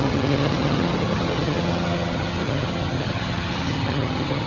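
An engine running steadily, a constant low hum.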